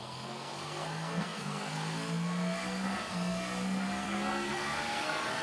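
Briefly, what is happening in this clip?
Vehicle engine accelerating hard, its pitch climbing steadily.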